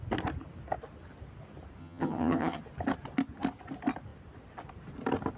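Hands rubbing damp groundbait through a riddle into a plastic bucket, to break up lumps and fluff the mix. It gives short scraping, rustling sounds in three bunches, the longest about halfway through.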